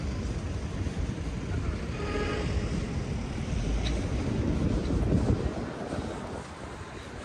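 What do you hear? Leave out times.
City street ambience.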